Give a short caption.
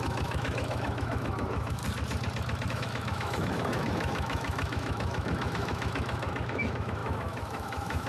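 Single-cylinder diesel engine of a two-wheel walking tractor chugging steadily with a fast, even beat as it pulls a loaded trailer uphill.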